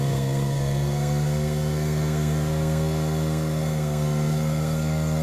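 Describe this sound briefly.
Petrol chainsaw running at high revs, cutting through a timber plank.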